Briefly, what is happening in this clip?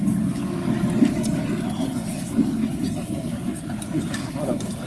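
Indistinct background voices and hubbub echoing in a large hall, swelling louder a few times with nearby talk, with a few scattered faint clicks.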